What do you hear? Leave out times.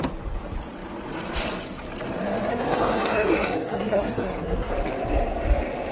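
Drone of RC rock crawlers' electric motors and geartrains driving over rock, mixed with wind noise.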